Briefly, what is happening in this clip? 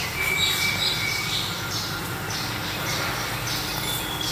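Puppy whimpering.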